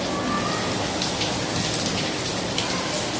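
Heavy rain falling steadily, with individual drops striking close by now and then.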